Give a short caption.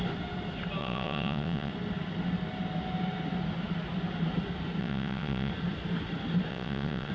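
Keikyu 2100-series electric train running at speed, heard from inside the front car: a steady rumble of wheels and running gear on the rails.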